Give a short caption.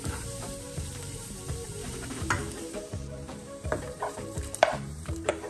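Diced onion and grated carrot sizzling as they fry in vegetable oil in a pan, stirred with a wooden spatula, with a few sharp knocks of the spatula against the pan.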